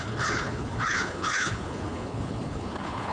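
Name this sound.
bird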